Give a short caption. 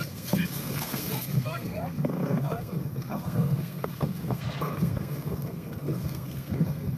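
Water rushing and splashing along the hull of a small sailing dinghy moving through choppy water, in uneven surges, with wind buffeting the microphone.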